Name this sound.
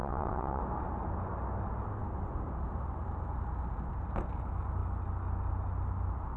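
ambient noise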